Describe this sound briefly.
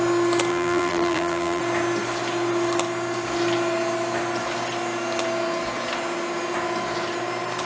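Okamoto ACC 12.24DX automatic surface grinder running its automatic cycle with incremental downfeed.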